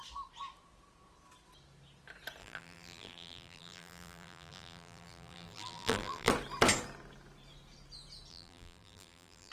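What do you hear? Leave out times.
A rubber mallet striking a 24mm wrench to break loose the rear axle nut of a Yamaha Vino 125 scooter.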